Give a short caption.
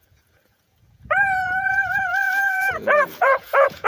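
Beagle hound giving tongue on a rabbit track.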